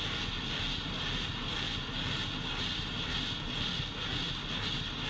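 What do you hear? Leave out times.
Rocket motors of a multiple rocket launcher firing, a loud steady rushing roar.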